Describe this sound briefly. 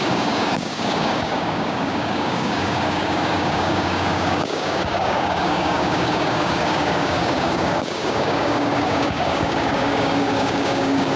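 Aerial fireworks display: shells launching and bursting, a dozen or more sharp bangs spread through, over steady background noise.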